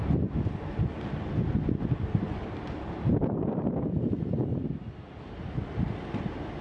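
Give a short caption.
Wind buffeting the microphone over the low, steady running of a vehicle engine.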